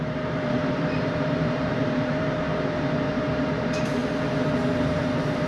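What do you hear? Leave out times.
Thunder Laser CO2 laser cutter running a test cut through 1/8-inch plastic sign sheet with low air assist.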